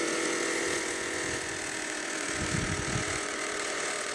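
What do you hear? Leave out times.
Steady whine of the small electric motors driving a model garden-railway rotary snowplough and its locomotive. A few low thumps come through.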